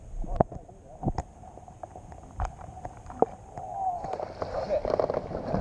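Muffled underwater rumble from a camera held below the water's surface, with several sharp knocks as it is handled. About four seconds in it comes up into open air, bringing a brighter hiss and a faint voice.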